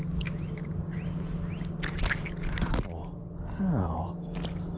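A small smallmouth bass being handled and unhooked from a topwater frog lure: soft handling noises and clicks, with one sharp loud click about three seconds in and a short low falling tone soon after. A steady low hum runs underneath.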